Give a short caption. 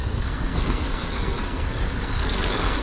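Wind rushing over the microphone of a downhill mountain bike on a dirt trail, a steady low rumble with scattered knocks and rattles from the bike over bumps.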